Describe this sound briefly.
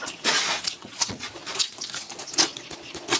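Close-up eating sounds of two people eating rice by hand: chewing with many irregular short wet clicks, and fingers mixing rice and dal on steel plates.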